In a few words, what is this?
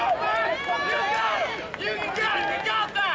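crowd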